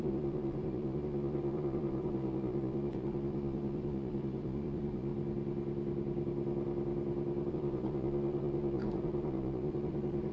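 Brushless DC motor driven by an ODESC controller in Hall-sensor speed mode, starting abruptly and settling within half a second into a steady hum of several fixed pitches at a commanded constant speed. The hum cuts off suddenly near the end as the motor is commanded to zero speed.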